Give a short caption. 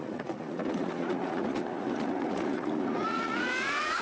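Summer luge sled running fast down its track channel: a steady loud rolling rumble with rapid sharp clacks as it rides over the track's joints and bumps.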